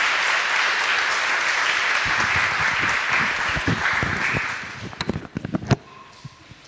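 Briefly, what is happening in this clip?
Audience applauding, dense and steady.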